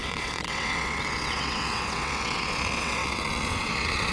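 Cornstalk fiddle bowed with a rosined bent-stick bow: the two strings cut from the green stalk's own skin give a steady, scratchy, squeaky tone with many overtones, starting a moment in and held without a break.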